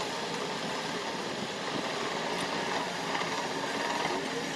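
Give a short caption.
Construction machinery at work: the diesel engines of tracked hydraulic excavators and a dump truck running steadily together, with a rattling edge and engine notes that shift slowly as the machines load and move.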